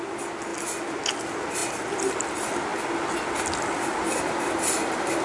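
A steady hum over a constant hiss, with scattered small clicks and smacks of someone eating rice by hand from a steel plate.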